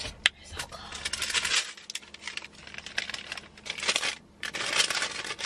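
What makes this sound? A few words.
paper bag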